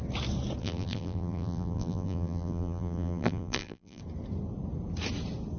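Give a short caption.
Fishing gear being handled in a plastic kayak: a few sharp clicks and knocks over a steady low rumble.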